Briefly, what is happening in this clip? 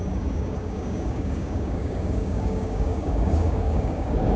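A TTC T1 subway train running between stations, heard from inside the car: a steady heavy rumble of wheels and motors on the track.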